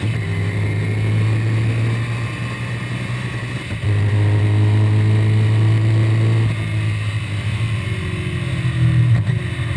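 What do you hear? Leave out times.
Chevrolet small-block V8 of a 1965 BTM Cheetah race car at racing speed, heard from the open cockpit: the engine note climbs under full throttle and drops back several times as it shifts gears and lifts for corners, with steady wind rush over the top.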